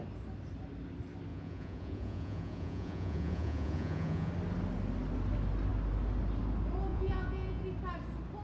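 A motor vehicle's engine rumbling, swelling over a few seconds and then easing off, with voices talking near the end.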